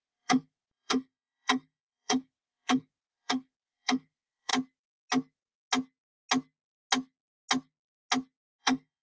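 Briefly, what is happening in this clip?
Wooden mechanical pendulum metronome ticking at 100 beats per minute.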